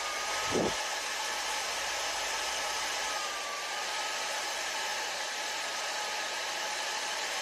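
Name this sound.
mixer grinder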